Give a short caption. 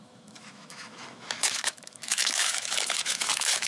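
Plastic trading-card pack wrapper crinkling and tearing as it is ripped open by hand. After a few faint taps.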